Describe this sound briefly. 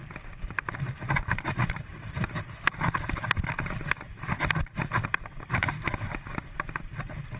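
Mountain bike ridden fast along a dirt forest trail, heard from a camera mounted on the rider: steady wind rumble on the microphone and tyre noise, with constant small knocks and rattles as the bike jolts over the ground.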